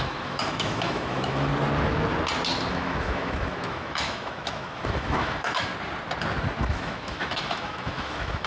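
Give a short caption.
A wrench on the wheel nuts as a refitted wheel is tightened.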